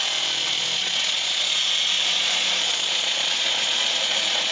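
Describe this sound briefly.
Corded DeWalt angle grinder spinning up and grinding into automotive sheet metal with a steady, loud, high-pitched grinding hiss.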